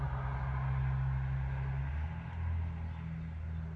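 A long, soft sniff, breathing in through the nose at a scented candle jar, lasting about two seconds and then fading. A low steady hum runs underneath.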